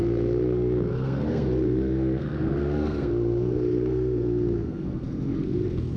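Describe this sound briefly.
Pit bike engine under race throttle.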